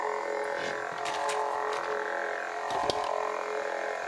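Lightsaber sound boards playing their steady idle hum through the hilt speakers, with a few light clicks and a soft knock about three seconds in.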